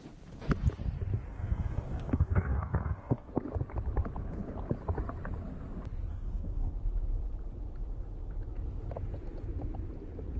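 Underwater sound picked up by a camera dunked into a tidepool. About a second in, the high end falls away as it goes under, leaving a muffled low rumble of moving water. Many small clicks and crackles run over the next few seconds, then the rumble settles and steadies.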